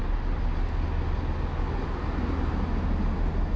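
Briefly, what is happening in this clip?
Class 68 diesel-electric locomotive idling.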